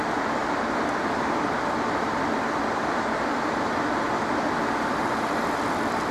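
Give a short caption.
Steady, loud city noise: a constant rushing din with a faint steady hum in it, unchanging throughout.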